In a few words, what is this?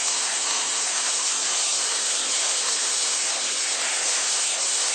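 steam locomotive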